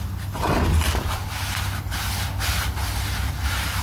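Cloth rag wiping out the inside of a Land Rover Defender wheel hub in repeated rubbing strokes, cleaning the seat where the bearing races sat. A single thump about a second in.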